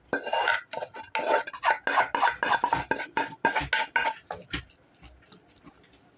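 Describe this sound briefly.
A wooden spoon scrapes and knocks cooked rice out of a metal pot into a frying pan, with many quick knocks and a ringing tone after each.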